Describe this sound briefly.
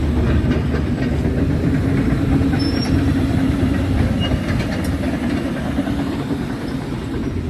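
Scania R450 tractor unit's 13-litre straight-six diesel idling steadily up close, a deep, even rumble.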